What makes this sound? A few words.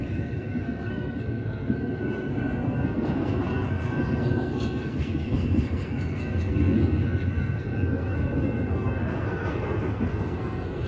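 freight train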